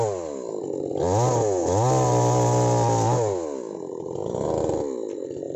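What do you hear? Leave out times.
Two-stroke chainsaw cutting through oil palm frond bases.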